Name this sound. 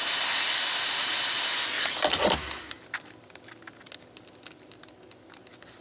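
hot air gun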